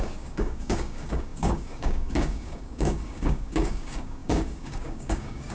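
Sneakered feet landing on foam exercise mats during a run of hops and knee raises, a thud about two to three times a second.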